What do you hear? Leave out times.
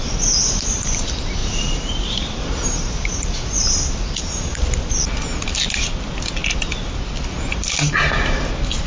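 Scattered clicks and rustles of hands handling rubber bands and a bent green branch over dry leaf litter, with birds chirping now and then.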